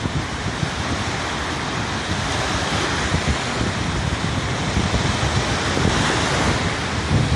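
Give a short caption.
Wind buffeting the microphone over the steady wash of surf on a beach, with a few short scrabbling sounds from a Staffordshire bull terrier's paws digging in dry sand.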